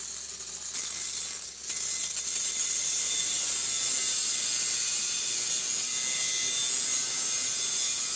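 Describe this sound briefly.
Angle grinder running against the edge of a car's brake disc, grinding off the raised lip (ridge) that has been scoring grooves into the brake pad.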